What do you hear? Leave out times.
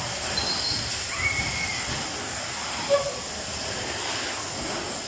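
Bumper cars running around an arena: a steady, hissing rumble of the ride.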